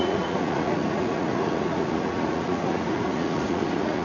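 Steady interior hum of a TTC transit vehicle heard from inside the cabin: running machinery and ventilation noise with a faint steady tone.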